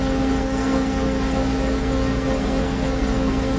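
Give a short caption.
Metal lathe running steadily while a tailstock drill bores into a spinning zinc bar, giving an even hum with a clear held tone and no break.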